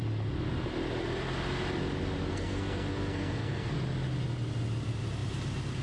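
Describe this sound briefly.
Four-wheel ATV buggy engine running during a ride, its pitch rising and falling again and again as the throttle is opened and eased.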